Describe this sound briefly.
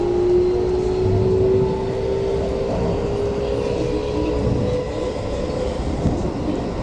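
Keio 8000 series train's Hitachi IGBT inverter and traction motors whining in a slowly rising pitch as the train accelerates, over the rumble of the wheels on the rails, heard from inside the car.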